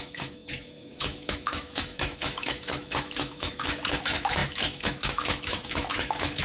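Eggs being beaten by hand in a stainless steel bowl, the utensil clicking rapidly against the metal sides, about six clicks a second. A few clicks at first, then steady beating from about a second in.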